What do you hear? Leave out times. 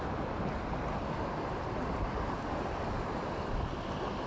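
Steady rush of flowing creek water over a riffle.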